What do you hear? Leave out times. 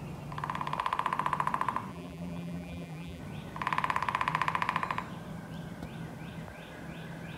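A woodpecker drumming on wood.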